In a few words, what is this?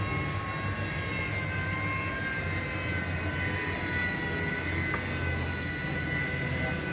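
motor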